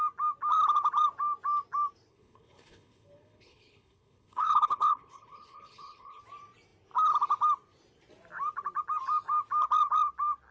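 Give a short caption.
Zebra dove (perkutut) singing.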